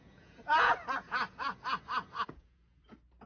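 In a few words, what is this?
laughter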